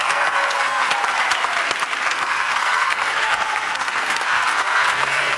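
Large audience applauding steadily, the dense clatter of many hands clapping, with a few voices calling out in the crowd.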